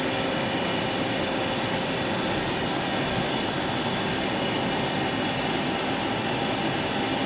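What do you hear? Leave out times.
DMG Gildemeister Twin 65 CNC lathe running: a steady mechanical whir and hiss with several high, steady whines.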